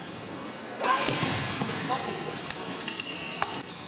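Badminton hall between points: a burst of spectators' voices about a second in, with sneaker squeaks on the wooden court and a few sharp clicks.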